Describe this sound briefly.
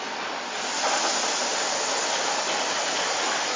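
DB class 01 steam locomotive 01 150 rolling slowly past with steam hissing steadily.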